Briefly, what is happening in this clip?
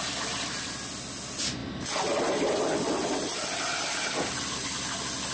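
Langmuir Crossfire CNC plasma torch cutting 18-gauge sheet metal at 70 inches per minute.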